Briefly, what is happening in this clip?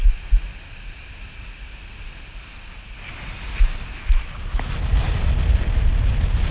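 Wind buffeting an action camera's microphone in gusts, with several sharp low thumps, over a faint wash of shallow water.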